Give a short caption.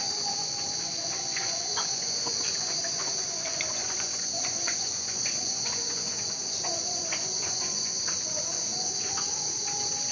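Steady, high-pitched chorus of night insects chirring without a break.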